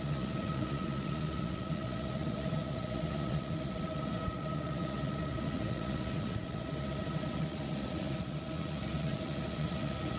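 Helicopter cabin noise in flight: engine and rotor running steadily, a dense rumble with a steady whine over it.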